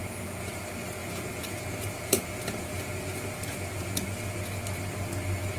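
Small hard plastic-and-metal clicks from parts being handled while fitting an RC crawler's inner fender liner: one sharp click about two seconds in and a fainter one a couple of seconds later, over a steady low room hum.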